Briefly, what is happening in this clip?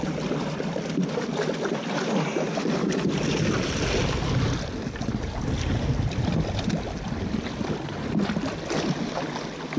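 Wind buffeting a GoPro's microphone, with sea water washing against a rock breakwater.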